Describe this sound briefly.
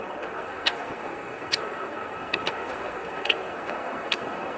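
Eating sounds of a person eating rice and chicken by hand.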